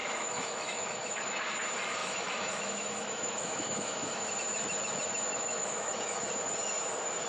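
Diesel freight train approaching while still far off: a steady, even noise of its locomotives and wheels on the rails.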